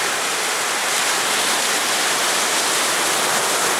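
Ocean surf washing onto a beach: a steady, even hiss of breaking waves.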